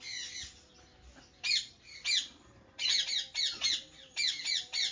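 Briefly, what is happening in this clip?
Parrots squawking.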